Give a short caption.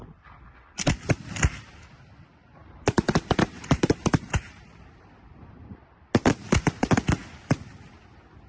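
Aerial firework shells bursting overhead.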